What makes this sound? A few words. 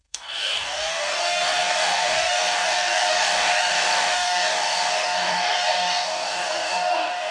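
hair dryer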